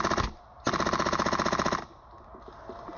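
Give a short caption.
Full-auto bursts from an HPA-powered Tokyo Marui MP7 gas-blowback airsoft gun, rapid evenly spaced shots: a short burst.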